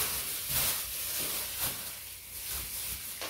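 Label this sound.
plastic bag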